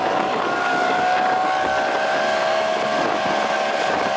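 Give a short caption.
Vespa PX two-stroke single-cylinder scooter engine on the move, pulling up through the gears.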